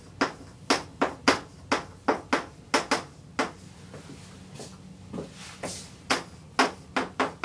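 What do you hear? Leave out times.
Chalk clicking and tapping against a blackboard while words are written: a quick, irregular run of sharp taps.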